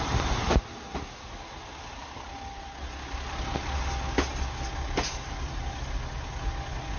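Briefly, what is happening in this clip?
Low, steady rumble of a vehicle on the move.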